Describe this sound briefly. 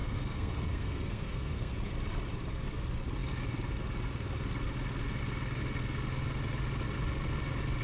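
Motorcycle engine running steadily as the bike cruises, with road and wind noise.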